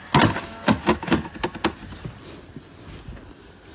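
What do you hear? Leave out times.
Plastic DVD case and disc being handled: a long run of clicks, taps and plastic scraping.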